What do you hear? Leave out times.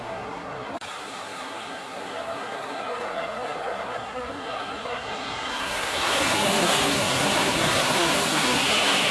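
N700-series Shinkansen bullet train passing through a station at high speed without stopping.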